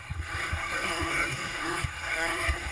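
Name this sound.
ATV engine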